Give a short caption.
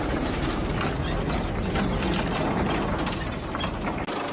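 Diesel engine running with a knocking idle.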